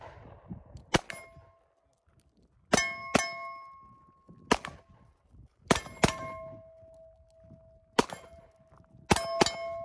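Pistol shots fired singly and in quick pairs, about a dozen in all. Many are followed by the ringing of struck steel targets, a clear metallic tone that hangs for a second or more after each hit.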